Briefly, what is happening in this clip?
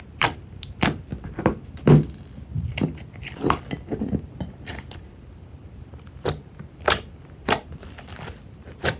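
Slime being squeezed and kneaded by hand, giving irregular sharp crackles and pops.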